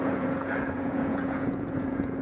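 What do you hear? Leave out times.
An engine running steadily at a constant speed: an even drone with a steady hum.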